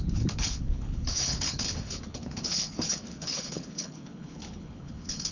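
A steel sawmill bandsaw blade clinking and rattling as it is twisted and folded into a coil, its loops scraping against each other. It is a run of metallic clatter over the first four seconds, with a brief burst more near the end.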